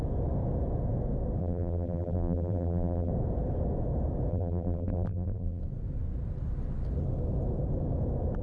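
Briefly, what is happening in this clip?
Steady low drone inside the cab of a 2017 DAF XF 106 truck running heavily loaded at about 41.6 tonnes on the motorway: the diesel engine's rumble mixed with tyre and road noise.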